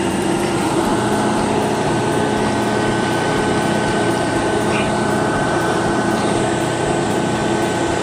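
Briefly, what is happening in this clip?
Engines of construction machinery running steadily in a continuous hum.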